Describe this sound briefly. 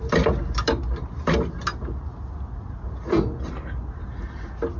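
Ratchet wrench worked back and forth to back off a freshly loosened exhaust manifold fastener, its pawl clicking in short irregular bursts with light metal tool clinks.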